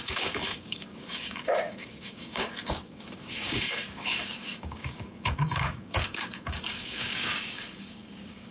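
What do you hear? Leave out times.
Protective wrapping sheet rustling and crinkling as it is pulled off by hand, in irregular bursts.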